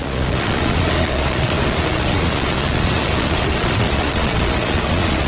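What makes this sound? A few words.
waterfall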